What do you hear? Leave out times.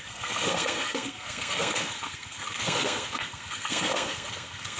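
Pond water being bailed by hand with a shallow round pan.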